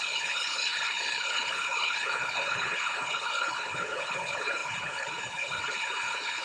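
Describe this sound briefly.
Many strings of Chinese firecrackers going off at once in a continuous rapid crackle.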